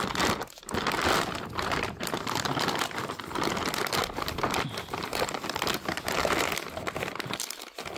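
Thin clear plastic bag crinkling and rustling as it is unfolded and pulled open by hand, in irregular spells with short pauses.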